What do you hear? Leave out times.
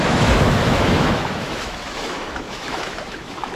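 Small waves washing in and breaking at the edge of a sandy beach.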